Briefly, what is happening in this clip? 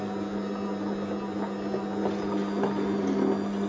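Electric juicer motor running steadily with a low, even hum while pineapple is pressed into juice, with occasional faint knocks.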